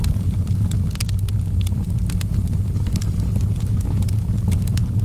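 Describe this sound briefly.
Wood logs burning in a fireplace: a steady low rumble of the flames with frequent sharp crackles and pops scattered throughout.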